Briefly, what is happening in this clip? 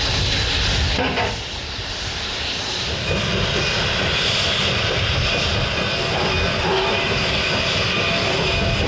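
Standing coal-fired narrow-gauge steam locomotive hissing steadily, with a thin steady high whine over the hiss.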